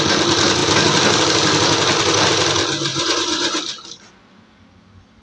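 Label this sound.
sewing machine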